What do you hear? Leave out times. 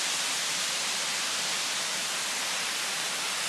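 Row of fountain water jets arcing from a wall and splashing into a pool: a steady, even splashing hiss.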